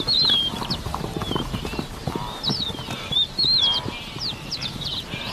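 Savanna ambience at dawn: birds calling in quick whistled notes, over low calls and knocking hoof sounds from a herd of large grazing animals.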